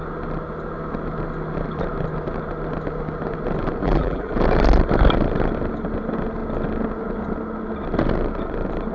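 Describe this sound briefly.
Scooter engine running steadily at cruising speed under road and wind noise, heard from on the scooter. A few short thumps break through.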